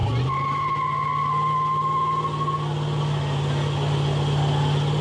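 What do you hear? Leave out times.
An old pickup truck doing a burnout.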